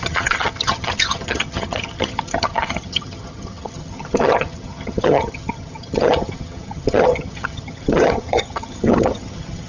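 Close-miked mouth sounds of chewing and smacking, then about six loud gulps of water from a glass, roughly one a second.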